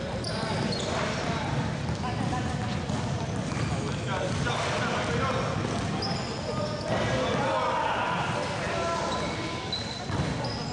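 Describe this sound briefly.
Live indoor basketball game: the ball bouncing on a hard gym court as it is dribbled, players calling and shouting, and short high sneaker squeaks, all echoing in the hall.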